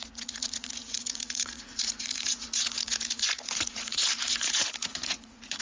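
Foil wrapper of a 2020 Donruss baseball card pack being torn open and crinkled as the cards are slid out, a dense crackling that stops near the end.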